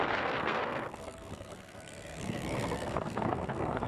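Radio-controlled Piper Cub model's twin-cylinder four-stroke nitro engine running in flight as it passes, half buried under gusty wind buffeting the microphone, which is loudest in the first second.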